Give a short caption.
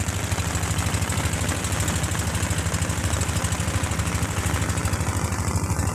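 Wooden engine boat's motor running steadily, with water rushing along the hull.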